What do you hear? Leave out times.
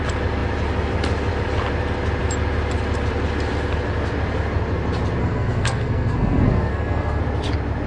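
Heavy tow truck's diesel engine idling steadily, with scattered sharp metal clanks and knocks from chains, straps and the wheel-lift being handled.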